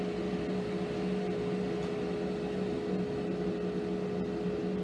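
The Maslow CNC's router is spinning freely, no longer cutting, with a dust collector running alongside it. Together they make a steady hum and a constant rush of air.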